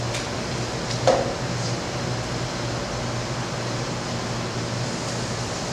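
Steady low hum with faint chalk taps on a chalkboard as someone writes, and one sharper knock about a second in.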